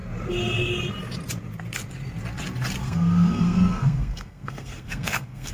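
Stiff paper card being folded shut and handled, with scattered soft rustles and taps, over a faint low hum.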